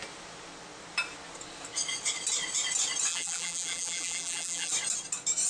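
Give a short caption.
Wire whisk beating a creamy mayonnaise dressing in a mixing bowl.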